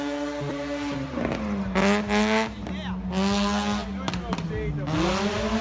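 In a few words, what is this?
drift car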